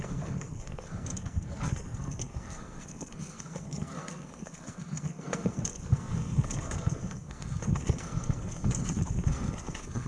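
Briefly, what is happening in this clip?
Retro downhill mountain bike rolling fast over a leaf-covered dirt trail: tyres running over leaves and dirt while the bike rattles and knocks over bumps and roots, with wind rumble on the microphone.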